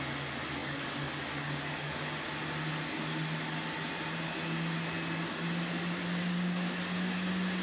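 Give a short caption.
Boeing 777 jet engines running at idle just after engine start: a steady roar with a thin high turbine whine.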